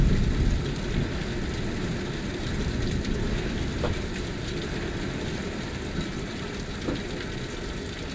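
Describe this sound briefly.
Heavy rain falling steadily during a thunderstorm.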